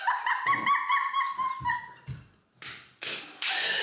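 A high, drawn-out vocal sound held for about two seconds and falling slightly at the end, over a few soft thumps; then two short hissing breaths.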